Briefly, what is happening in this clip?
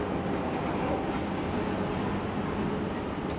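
Diesel multiple unit running past on the platform line.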